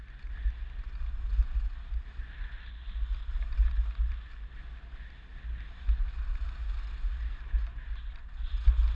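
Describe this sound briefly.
Skis hissing and scraping over packed snow through a series of turns, with wind buffeting the helmet- or chest-mounted GoPro's microphone in low gusts.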